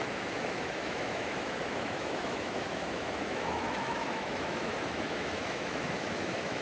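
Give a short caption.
Mountain river rushing over rocks and small rapids: a steady, full rush of water.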